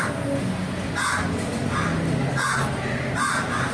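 Short harsh bird calls, four of them about a second apart, faint in the background.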